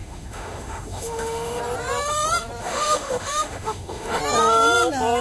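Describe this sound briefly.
A flock of hens clucking while they eat from a feeder.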